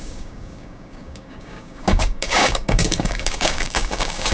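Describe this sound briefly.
Plastic shrink wrap being cut and torn off sealed trading-card boxes and crumpled, in a run of irregular tears with short pauses.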